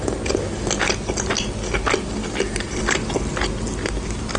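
A person chewing food, with short mouth clicks about two a second.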